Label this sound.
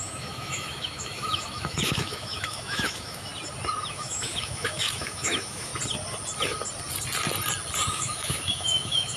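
birds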